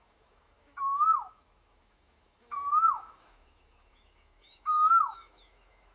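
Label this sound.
bird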